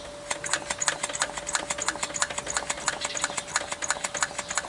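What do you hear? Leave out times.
Vacuum pump running.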